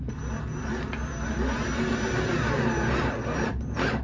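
Cordless drill driving a Torx-head finish screw into a raw cedar floor board. The motor starts a moment in, runs for about three and a half seconds as the screw sinks to just below flush, then stops.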